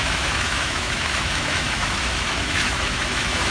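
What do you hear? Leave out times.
Small fountain jets splashing into a pond.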